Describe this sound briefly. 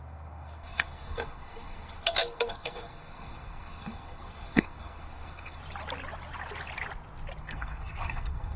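Lake water sloshing and splashing as metal camp cups are rinsed at the shoreline.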